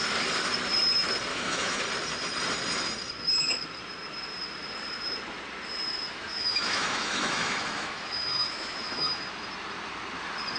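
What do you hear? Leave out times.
Passenger coaches rolling slowly past on the rails, their wheels squealing in a steady high tone.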